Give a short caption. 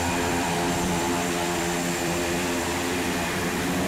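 Pratt & Whitney PT6A turboprop engines of taxiing military trainer aircraft running at low power close by. A steady, loud propeller drone with a thin high turbine whine, its pitch drifting slightly as the aircraft roll past.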